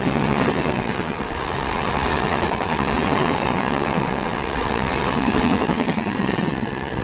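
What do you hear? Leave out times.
Express train's coaches rushing past at about 110 km/h, with the clickety-clack of wheels over rail joints.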